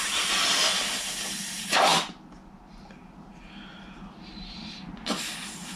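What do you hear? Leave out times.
A rubber balloon being blown up by mouth: several long breaths rush into it, one after another with short pauses between.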